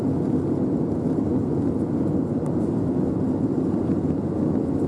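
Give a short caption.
Steady cabin noise inside an Airbus A321neo in flight: its Pratt & Whitney PW1100G geared turbofan engines and the airflow make an even low rush, with a faint steady hum.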